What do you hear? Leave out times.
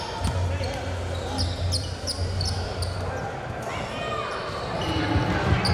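Basketball being dribbled on a hardwood gym floor, with many short, high sneaker squeaks from players moving on the court and voices in the background.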